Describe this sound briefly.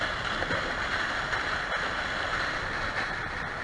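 Steady rush of water running down a water slide and churning into its splash pool.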